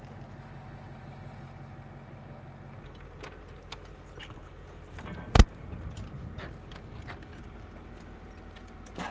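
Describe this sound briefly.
Steel chain on a chain hoist clinking and rattling as a load is lowered.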